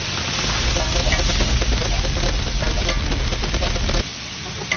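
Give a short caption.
Chole (spiced chickpea curry) sizzling and frying on a large flat iron tawa while a metal ladle stirs and spreads it, a steady hiss throughout.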